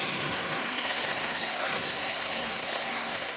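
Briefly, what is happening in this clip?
Electric hand mixer running steadily with its beaters in a metal saucepan of batter.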